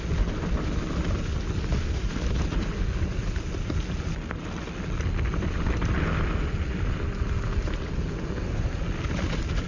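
Wind rushing over an action camera's microphone and the rumble of a mountain bike riding fast on a dirt trail, with a few short rattles; it drops off suddenly near the end.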